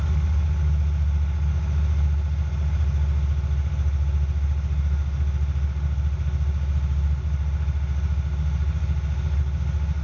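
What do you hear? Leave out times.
Aerocruiser float plane's engine droning steadily in the cabin through the descent and landing on the lake.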